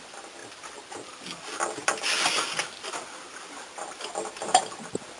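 A fishing reel being worked against a hooked fish on a bent rod, with scattered irregular clicks and knocks over a steady haze of noise.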